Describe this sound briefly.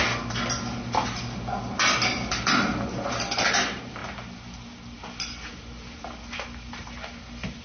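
Amazon parrot's claws and beak clicking and scraping on its cage top and on a wood and leather toy.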